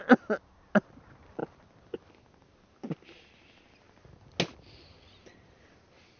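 A wounded man coughing into a handkerchief: a rough fit of coughs at the start, then single coughs at irregular gaps, the sharpest a little past two-thirds of the way in.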